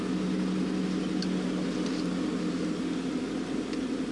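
Steady low hum of an idling vehicle engine, with two faint ticks, about one and a half seconds in and near the end.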